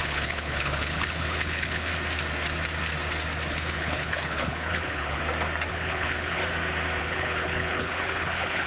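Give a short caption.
Valmet 911.1 X3M forest harvester running steadily as it works a log with its Waratah 470 harvester head, with a steady higher whine over the engine.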